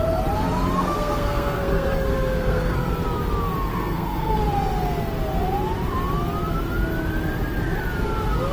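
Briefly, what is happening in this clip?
Fire engine siren heard from inside the cab while driving.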